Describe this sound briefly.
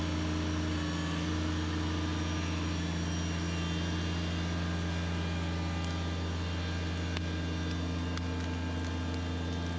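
Kubota BX23S subcompact tractor's three-cylinder diesel engine running steadily under load as its backhoe drags a fallen tree through pond water. A loud, even engine note that barely changes in pitch.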